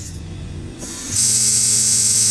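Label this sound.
tattoo machine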